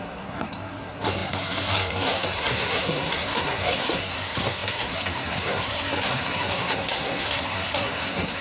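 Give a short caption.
Komatsu PC200 hydraulic excavator's diesel engine running steadily as it digs, with occasional sharp knocks of the bucket against rock.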